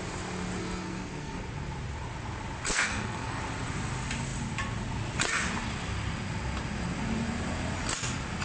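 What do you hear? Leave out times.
A handheld tool works the bolts holding the oil pump strainer on the underside of the engine block, in about seven short, sharp bursts, some in quick pairs or threes, over a steady low workshop hum.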